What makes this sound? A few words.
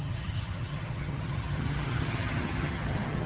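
jet airliner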